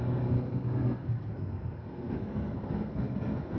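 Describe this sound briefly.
Car engine and tyre noise heard from inside the cabin while driving at road speed: a steady low drone whose engine note shifts in pitch a few times.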